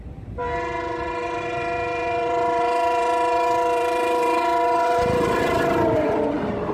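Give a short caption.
Locomotive horn sounding as the engine approaches on a speed-trial run.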